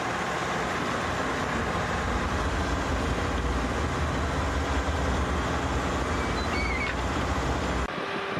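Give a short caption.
Engines of old heavy machinery running: a vintage six-wheel truck and a dragline crane, with wind buffeting the microphone.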